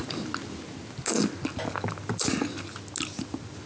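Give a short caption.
A person slurping hot tea from a small cup to taste it.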